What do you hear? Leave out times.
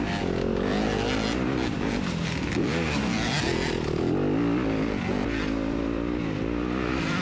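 2021 Yamaha YZ250FX's single-cylinder four-stroke engine, heard from on board while ridden hard along a dirt trail, its pitch rising and falling over and over as the rider works the throttle and gears.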